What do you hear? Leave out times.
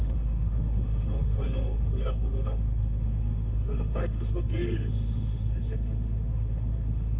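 Heard from inside a truck cab on the move, the diesel engine keeps up a steady low drone over road noise.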